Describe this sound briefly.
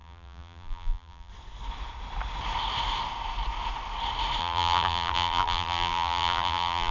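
Wind buffeting the microphone and water rushing and splashing under a windsurf board planing fast through rough, broken sea.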